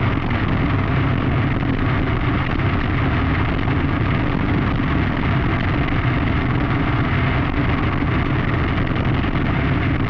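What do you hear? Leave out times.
Onboard sound of a dirt-track racing kart's engine running hard at a steady pitch around the oval, under a constant rush of noise.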